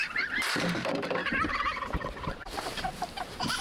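Young geese calling from their pen with repeated wavering, high-pitched peeping calls, joined by a couple of knocks from the pen's metal door frame.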